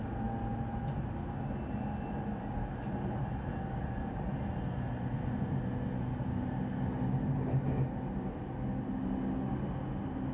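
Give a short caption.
Running sound inside a refurbished Tokyo Waterfront Area Rapid Transit 70-000 series electric train: steady wheel-and-rail rumble.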